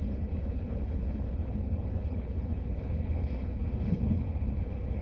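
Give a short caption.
Passenger train running steadily along the track, a continuous low rumble heard from inside the carriage.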